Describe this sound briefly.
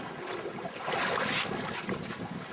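Wind buffeting the microphone over water lapping against a small boat's hull at sea.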